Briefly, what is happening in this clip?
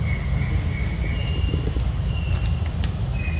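Steady high-pitched insect chorus of forest crickets or cicadas, over a low rumble, with a few short high chirps and a couple of faint clicks.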